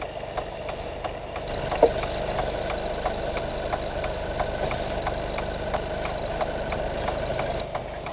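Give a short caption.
Car engine running while driving, heard from inside the cabin: a steady hum with a regular light ticking and a couple of sharper clicks.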